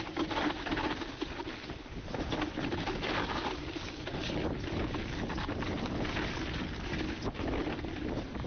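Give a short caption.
E-mountain bike's electric drive motor whining steadily under pedalling uphill, with wind buffeting the microphone and a low rumble from the ride.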